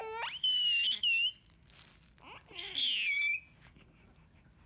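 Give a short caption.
Baby squealing with delight: three high-pitched squeals.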